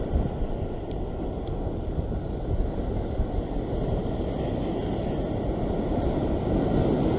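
Surf breaking and washing over a rock ledge, mixed with strong wind buffeting the microphone: a steady rushing noise.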